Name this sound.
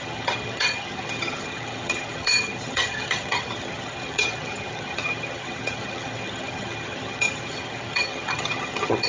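spoon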